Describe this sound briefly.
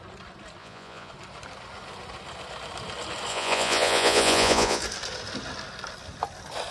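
Lego high-speed passenger train (set 60051) running on plastic Lego track, its small electric train motor whirring with the wheels on the rails.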